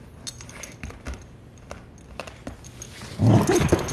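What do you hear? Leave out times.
Aussiedoodle play-growling at a fabric toy as she shakes and chews it.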